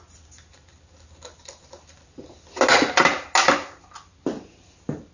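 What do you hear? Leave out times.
Valve cover bolts being turned in with a nut driver: several bursts of quick, light metallic clicking and scraping, with pauses between them.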